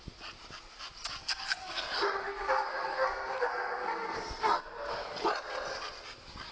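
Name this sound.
dog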